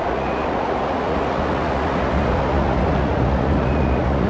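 Atlas V rocket's engines firing as it lifts off carrying the Starliner capsule: a steady, dense rumble that does not let up.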